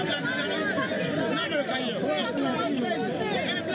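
A street crowd of many people talking at once, their voices overlapping into a dense, steady chatter.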